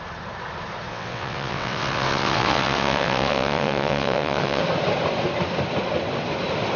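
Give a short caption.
Narrow-gauge diesel locomotive running loud as it passes close, hauling a train of log wagons that keep rolling by as its engine fades away.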